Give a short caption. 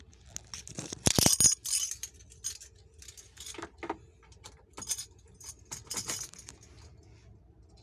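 Irregular clicks and rattles.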